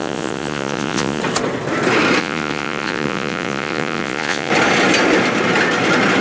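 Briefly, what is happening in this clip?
Steady, loud engine-like mechanical running noise.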